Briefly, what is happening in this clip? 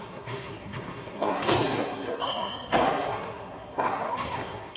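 Racquetball rally.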